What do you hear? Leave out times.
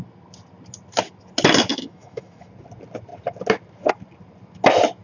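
A cardboard box being handled and opened, with a hard plastic puck display cube taken out.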